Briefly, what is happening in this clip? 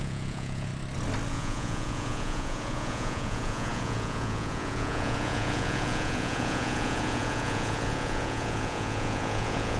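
Polaris 700 twin quad bike engine running steadily.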